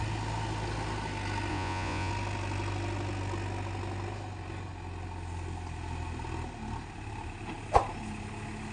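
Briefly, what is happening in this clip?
JCB backhoe loader's diesel engine running steadily under working load.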